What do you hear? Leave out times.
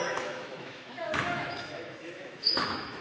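Basketball game sounds in a gym: a basketball bouncing on the hardwood court, short high squeaks of sneakers, and shouts from players and spectators, all echoing in the hall.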